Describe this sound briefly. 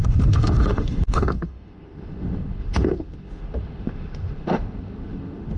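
A few sharp clicks and knocks.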